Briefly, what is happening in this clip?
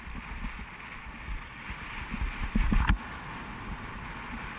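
Wind buffeting an action camera's microphone during a bicycle ride in city traffic, with steady road and traffic noise.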